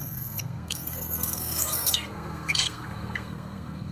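A young macaque squealing: very high-pitched, drawn-out squeals that glide up sharply and drop off at the end. A long one ends about half a second in, a second runs from about one to two seconds in, and a short one follows near the three-second mark.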